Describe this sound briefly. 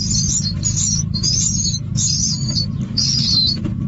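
Nestlings begging for food with a stream of thin, high-pitched cheeps.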